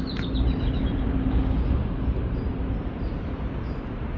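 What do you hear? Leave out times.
Outdoor riverside ambience.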